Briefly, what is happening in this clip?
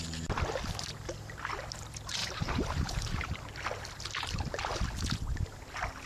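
Kayak paddling.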